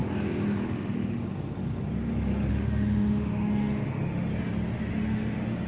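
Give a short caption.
Motor vehicle engine running steadily.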